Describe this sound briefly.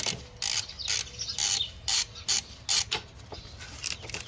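Hand ratchet clicking in short runs as a 13 mm deep socket loosens a nut on a car alternator.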